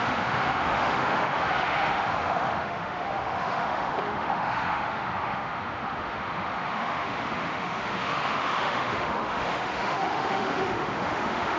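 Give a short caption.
Motorway traffic of lorries and cars passing below, mostly steady tyre roar that swells and eases as vehicles go by.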